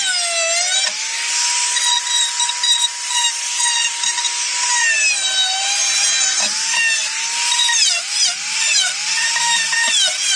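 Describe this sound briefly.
High-speed rotary carving tools, such as a cordless drill with a carving burr, whining steadily. The pitch dips each time the burr bites into the wood, over a rasp of wood being ground away, as the edges of chainsaw-carved sign letters are cleaned up.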